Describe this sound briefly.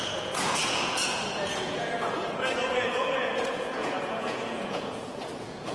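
Echoing sports-hall background of voices and chatter, with scattered knocks and a couple of short high-pitched tones.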